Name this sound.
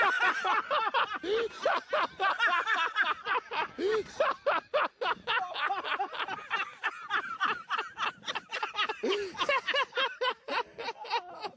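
laughter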